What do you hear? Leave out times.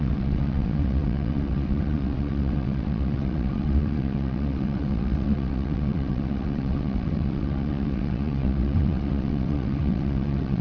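Cabin noise inside an Airbus A320 taxiing: the engines at taxi idle give a steady low hum and rumble.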